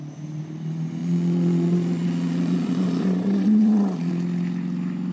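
Duramax V8 turbodiesel pickup under hard acceleration, its engine note climbing steadily in pitch, dropping back about three and a half seconds in, then falling away near the end. A faint high whistle rises along with the engine.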